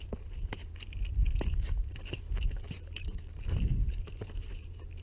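Loose gravel crunching and rattling under footsteps, with a freshly landed striped bass flopping on the stones. The crunching dies down near the end.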